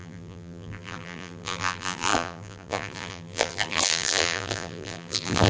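Scissors cutting open the packaging of a pack of adhesive business-card magnets: a few sharp snips with some crackle of the pack, loudest a little past three and a half seconds in.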